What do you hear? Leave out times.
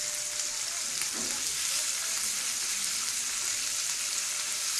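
Small whole spice-coated fish frying in oil in a pan over heat kept a little below medium: a steady high sizzle, with a few sharp taps and scrapes of a metal spatula as the fish are turned over.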